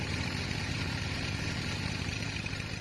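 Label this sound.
sawmill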